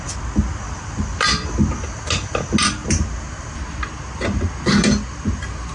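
Scattered metal clinks and knocks from the internal parts of a Tillotson 212 engine being handled as its crankshaft is worked out of the crankcase. One sharp clank comes about a second in, a few lighter knocks follow, and there is another small cluster near the end.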